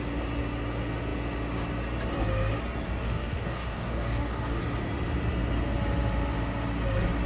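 Case 580L backhoe loader's four-cylinder diesel engine running steadily, heard from inside the cab, while the front loader arms are raised by the hydraulics.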